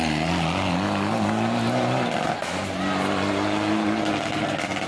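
Rally car engine accelerating out of a hairpin. The note wavers for about two seconds and breaks off sharply about halfway through. It then climbs steadily as the car pulls away and fades near the end.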